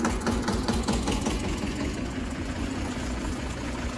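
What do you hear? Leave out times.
Diesel engines of an Eicher 242 tractor and a Tata Sumo Gold running, with a quick, even knocking beat throughout.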